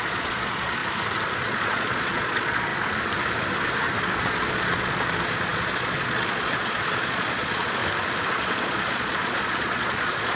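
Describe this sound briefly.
Steady wash of water noise, an even hiss with no distinct splashes or drops standing out.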